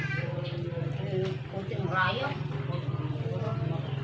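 A motor running steadily with a low, even drone, with short pitched voice-like calls near the start and a louder one about two seconds in.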